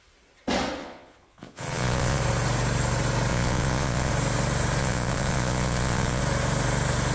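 A heavy thump about half a second in. Then, from about one and a half seconds in, a Predator 212cc single-cylinder engine driving a Central Pneumatic air compressor runs steadily and evenly, now that its no-start fault is fixed.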